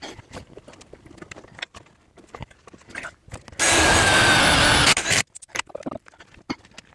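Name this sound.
power drill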